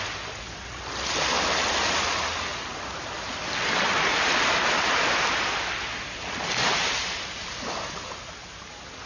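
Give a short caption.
Surf washing up on a sandy beach.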